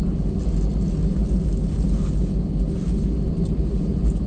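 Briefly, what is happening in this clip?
Steady low rumble in the cabin of an Airbus A320 taxiing in after landing: the engines at idle and the wheels rolling over the concrete taxiway, with a few faint clicks of the cabin.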